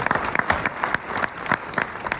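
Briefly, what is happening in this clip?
Audience applauding.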